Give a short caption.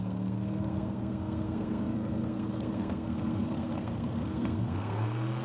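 Two drag race cars' engines running at the starting line.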